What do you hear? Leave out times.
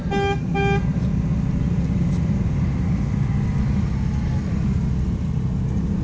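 A steady low rumble.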